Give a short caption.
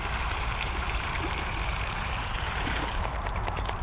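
Water from a garden hose splashing into a plastic paddling pool, a steady rushing splash.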